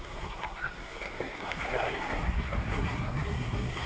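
Lake water lapping and trickling around an inflatable kayak, a scatter of small splashes and drips. A low wind rumble on the microphone grows louder about halfway through.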